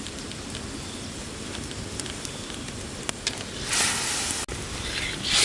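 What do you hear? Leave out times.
Wood campfire crackling and popping under a wok, over a steady hiss.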